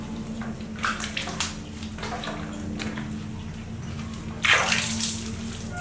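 Water splashing and dripping onto a tiled floor as a baby macaque is washed by hand, in irregular splashes, the loudest about four and a half seconds in.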